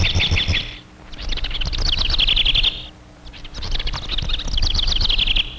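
A songbird singing three trilled songs, each a rapid run of repeated high notes lasting one to two seconds, with short pauses between them.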